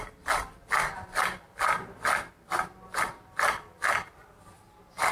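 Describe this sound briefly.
Glass bowl being turned in short strokes on a hard glossy surface.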